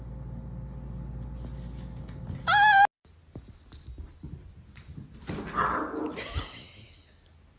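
A pug puppy whines once, a short, loud, high cry that wavers in pitch, about two and a half seconds in, over a low steady hum. After a break, a small dog gives a second or so of rough yapping.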